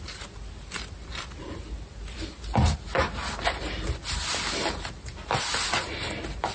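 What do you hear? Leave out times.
Pizza dough being kneaded by hand on a plastic lid: irregular soft pats, squishes and rubs as the dough is pressed, folded and turned. A couple of sharper knocks stand out.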